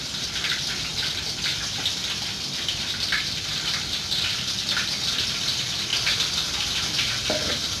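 Steady rushing hiss of water, with faint scattered ticks.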